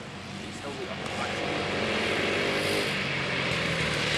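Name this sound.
kart engine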